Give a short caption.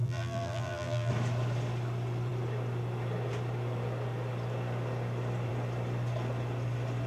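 Electrolux EFLS527UIW front-load washer moving water.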